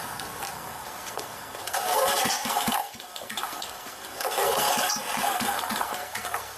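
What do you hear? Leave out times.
Small BSA slanted-cylinder stationary engine firing in short bursts that catch and falter several times.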